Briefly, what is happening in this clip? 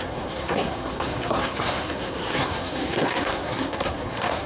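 Irregular light clicks and knocks of aluminum cargo-carrier parts and hardware being handled during assembly.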